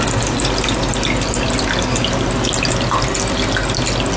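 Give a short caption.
Small tabletop artificial waterfall fountain running, water trickling down its rock face and dripping into the basin. Frequent irregular drips and splashes sit over a steady hiss of falling water and a faint steady hum.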